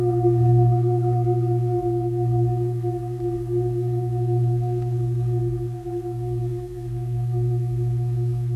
pont de Précy-sur-Oise, Pl. de la Gare, Précy-sur-Oise, France - Pont de Précy 3
Vibration of the adjacent pedestrian footbridge at the passage of cars on the bridge, recorded with Zoom H5+AKG C411.
Hauts-de-France, France métropolitaine, France, 7 January 2022, 18:38